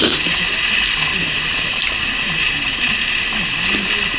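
A metal spoon scrapes against a plate once, briefly, just after the start as a spoonful of mapo tofu and rice is scooped up. A steady hiss continues underneath.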